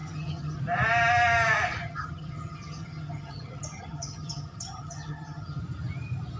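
A single bleat-like animal call lasting about a second, starting about half a second in, followed by a few faint, short high chirps.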